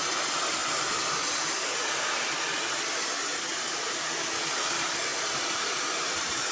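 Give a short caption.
Handheld hair dryer running steadily, blowing air into a freezer compartment to melt the built-up ice.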